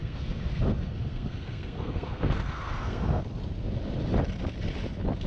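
Wind buffeting a GoPro's microphone during a downhill ski run, a steady low rumble. Over it, the hiss of skis scraping across packed snow swells and fades with each turn.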